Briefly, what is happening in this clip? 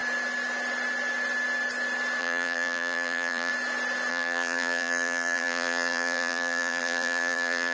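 Hoover Junior U1104 upright vacuum cleaner's motor switched on for its first run after long disuse.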